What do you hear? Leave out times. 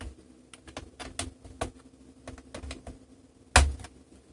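Plastic clips of a Dell Inspiron 3793 laptop's bottom cover snapping loose as a pry tool is worked along the front edge. Irregular sharp clicks and snaps with lighter ticks between.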